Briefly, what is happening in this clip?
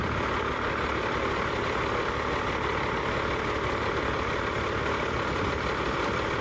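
Diesel engines of two old Caterpillar wheel loaders running steadily while they hold and lower a load.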